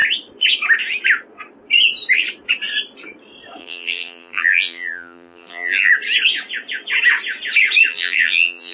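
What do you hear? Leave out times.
Gray catbird singing: a long, rambling string of short, varied squeaky and whistled phrases with brief gaps, broken up by several fast, stuttering runs of repeated notes.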